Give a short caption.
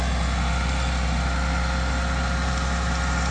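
Log truck's diesel engine running steadily to drive its hydraulic log crane, with a whine that slides slowly in pitch as the crane works.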